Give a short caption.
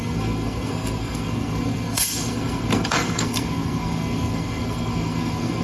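A few sharp clicks and knocks as parts are handled on the Jeep Wrangler's engine.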